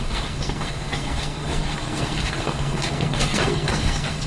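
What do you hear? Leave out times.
Footsteps on a concrete sidewalk, sharp steady steps over a low rumble from a handheld camera on the move.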